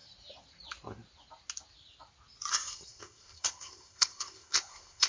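Mouth-close chewing of a crisp young tamarind pod: a crunchy burst about two and a half seconds in, then several sharp crunching clicks about half a second apart.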